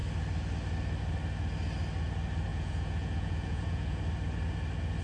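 Steady low rumble of a semi-truck's idling diesel engine, heard from inside the sleeper cab.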